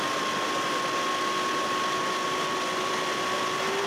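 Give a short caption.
Johnson 60 hp two-stroke outboard running steadily at planing speed under the load of a heavy new stainless steel prop, over a constant rush of wind and water. The engine note holds nearly level and runs smoothly.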